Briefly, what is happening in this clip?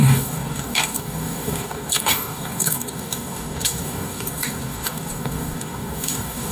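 A person chewing, with scattered short clicks of a spoon and chopsticks against bowls.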